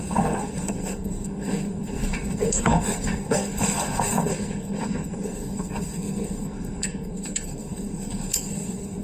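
Small metal clicks and clinks of an antique bronze belt buckle being handled and turned in a gloved hand, with soft rustling. The loudest knock comes about two and a half seconds in, and three sharp clicks come near the end.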